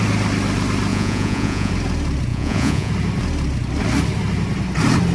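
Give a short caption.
Heavy-equipment diesel engine working, its pitch shifting with load, with several sharp knocks spread through the first two-thirds.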